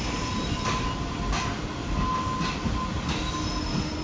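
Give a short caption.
Passenger coaches of an arriving express train rolling past close by: a steady rumble of steel wheels on the rails with irregular clicks as the wheels cross rail joints.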